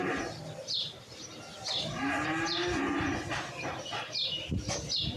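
A cow mooing twice in long calls that rise and then fall in pitch. A bird chirps repeatedly in short high notes, and there is a single sharp knock about four and a half seconds in.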